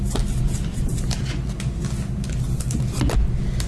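Trading cards being flipped through by hand: faint scattered clicks and slides of card on card, with one sharper click a little after three seconds, over a faint steady low hum.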